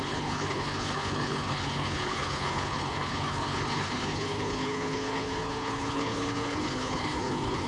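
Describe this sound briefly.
Semi late model race car's engine running at race pace on a dirt oval. Its pitch climbs steadily down the straights and dips sharply as the throttle is lifted for the turns, several times over.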